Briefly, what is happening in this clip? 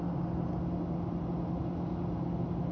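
Steady cabin noise inside a Boeing 737-700 in flight: the drone of its CFM56 engines and the rush of air, with a strong constant hum under it.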